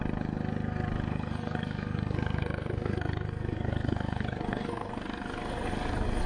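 Kawasaki OH-1 observation helicopter flying toward the listener: the rapid, steady beat of its four-blade main rotor over the rush of its twin turboshaft engines. About four and a half seconds in, the deep part of the sound fades while the hiss and whine grow stronger as it comes closer.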